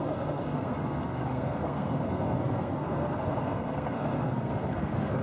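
Steady rotor and engine drone of a formation of Royal Navy helicopters (Merlins, Sea Kings and Westland Lynx) in flight, deep and fluttering.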